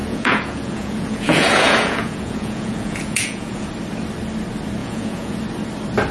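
Sharp clicks of a utility lighter being triggered to light a tea-light candle, one about half a second in and another a little past three seconds. A short rustling noise falls between them. A steady low hum runs underneath.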